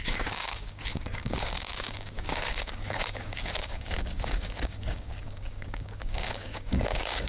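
A cat biting into and chewing a small whole fish, with irregular crunching and tearing noises and a louder burst of crunching near the end.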